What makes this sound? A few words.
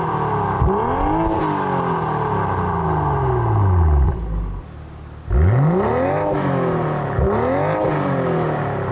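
car exhaust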